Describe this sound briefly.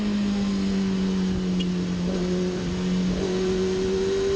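2007 Kawasaki ZX-6R inline-four with an Akrapovic Evolution exhaust, heard from on the bike while lapping a track.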